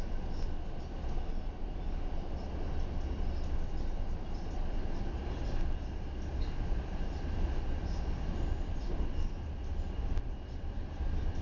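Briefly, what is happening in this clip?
Washington Metrorail car running at speed, heard from inside: a steady heavy low rumble of wheels on rail.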